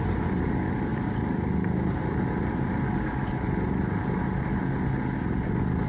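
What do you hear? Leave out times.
Domestic cat purring, a faint low rumble that swells and eases with its breaths.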